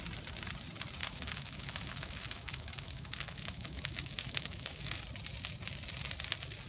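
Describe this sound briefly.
Christmas tree burning in a metal barrel, crackling and popping steadily.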